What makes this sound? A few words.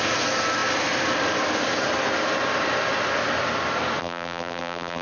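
commuter train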